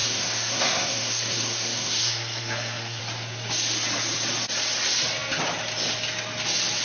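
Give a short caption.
Vacuum milking machine in a goat milking parlour: a steady low hum from the vacuum system.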